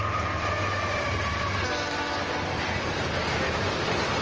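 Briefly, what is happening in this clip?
Freight train's diesel locomotives approaching with their engines droning, sounding the air horn.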